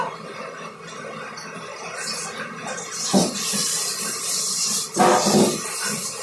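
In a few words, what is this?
cat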